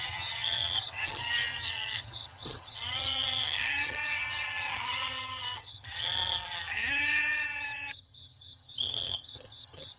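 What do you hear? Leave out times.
Frogs calling in repeated runs of rising-and-falling croaks over a steady, pulsing chorus of crickets and other insects.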